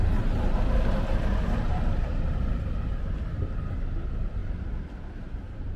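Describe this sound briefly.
Street traffic noise.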